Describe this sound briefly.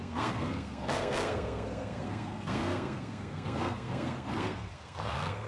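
Rock bouncer buggy engines revving hard, pitch rising and falling in repeated bursts, with more than one engine running at once.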